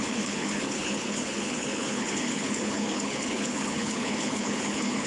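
Steady fan hum with a low drone, holding an even level throughout.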